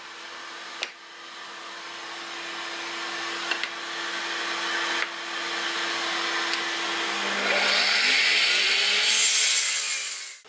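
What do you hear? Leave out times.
Circular saw running and cutting through wooden boards, a loud, steady cutting noise.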